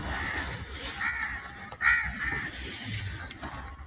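A bird calling outdoors in about four short, harsh caws, the loudest about two seconds in, over faint background noise.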